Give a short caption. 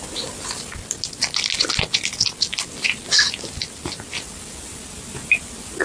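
Close-miked chewing and crunching with sharp wet clicks.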